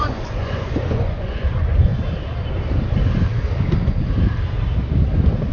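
Surfskate wheels rolling over asphalt under a steady low rumble, with wind buffeting the microphone as the board moves.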